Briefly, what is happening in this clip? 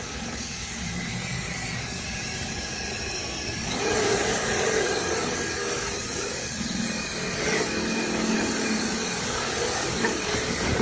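Cordless drill spinning a round brush attachment against a vinyl car door panel.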